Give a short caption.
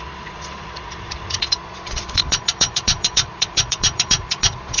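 Hand metalwork on a small steel lever clamped in a bench vise.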